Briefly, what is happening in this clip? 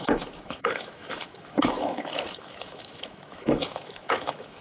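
A rice paddle stirring and scooping sticky rice cooked with crushed Oreo cookies in a rice cooker's inner pot: irregular sharp knocks of the paddle against the pot, with soft wet scraping and squishing between them.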